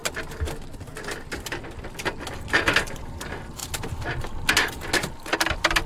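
Landed halibut flopping on a fibreglass boat deck: irregular slaps and thuds, with the loudest ones about three and five seconds in.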